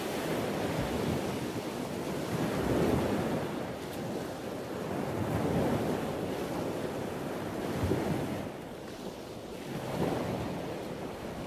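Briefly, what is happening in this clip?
Wind buffeting the microphone over water lapping against the wharf.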